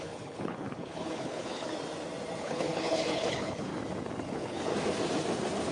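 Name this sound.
freight train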